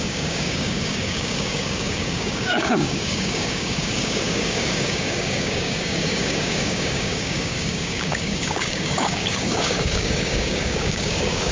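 Steady rush of river water flowing through a weir, with one brief louder sound about two and a half seconds in and a few short clicks a little past the middle.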